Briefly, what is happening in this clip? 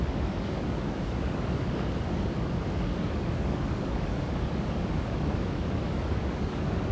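Steady wind noise on the microphone, strongest at the low end and even from start to finish.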